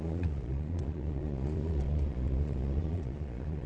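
Car driving, its engine and road noise a steady low rumble heard inside the cabin.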